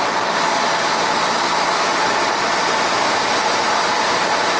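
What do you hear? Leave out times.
Cessna 172's piston engine and propeller running at a steady drone, heard inside the cockpit on the approach.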